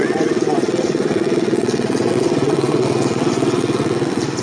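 A small engine running with a steady pulse, growing louder in the first second or two, then slowly fading.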